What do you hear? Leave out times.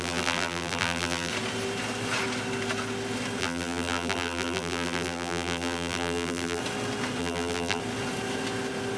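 Rolmex hydraulic mulching head on an excavator running steadily, its rotor shredding brush and grass.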